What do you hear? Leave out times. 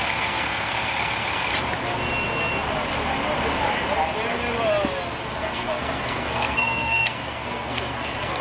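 Fireground ambience: fire apparatus engines running with a steady low hum, short high gliding tones above it, and voices in the background.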